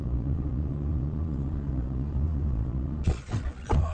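Steady low drone of engine and road noise inside a moving car's cabin. Near the end it breaks off and a few sharp clicks or knocks follow.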